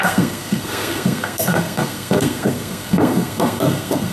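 Light clicks and knocks of 3D-printed plastic parts and metal rods being handled and pressed together, scattered taps every half second or so.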